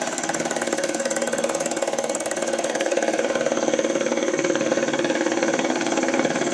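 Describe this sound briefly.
Milling machine spindle running with a half-inch end mill cutting into an aluminum block: a loud, steady machining sound with a mix of held tones.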